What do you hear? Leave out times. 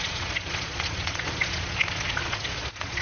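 Onion-garlic paste frying in hot oil with cumin seeds and green chillies in a metal kadhai, a steady sizzle with fine crackles.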